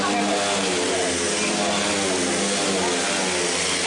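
Several grass track racing motorcycles, 500 cc single-cylinder speedway-type engines, racing together at full throttle. Their overlapping engine notes rise and fall as they drive through a bend.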